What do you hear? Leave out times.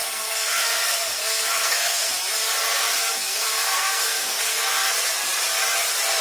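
Upright vacuum cleaner running steadily with a high motor whine as it is pushed back and forth over carpet.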